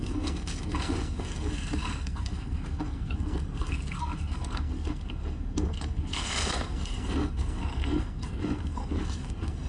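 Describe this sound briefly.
Bites into a slab of dyed foamy freezer frost: about five loud crunches, with quieter crackling and chewing in between, over a steady low hum.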